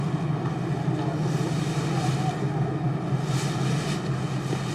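Steady low rumble of outdoor background ambience with a faint hiss over it.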